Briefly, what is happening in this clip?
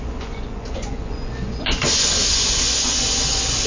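Compressed-air hiss from the Irisbus Crossway LE 12M bus's pneumatic system.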